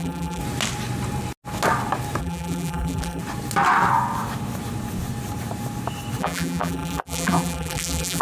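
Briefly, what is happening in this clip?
Rotis cooking on a large iron griddle (loh) over a fire.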